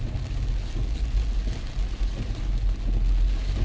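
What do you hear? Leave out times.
Heavy rain on a car's windshield and roof, heard from inside the cabin over the car's steady low rumble.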